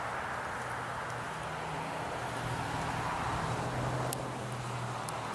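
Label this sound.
engine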